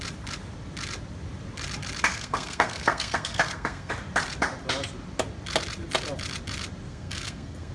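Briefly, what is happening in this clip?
Camera shutters clicking in short bursts over a steady room hum.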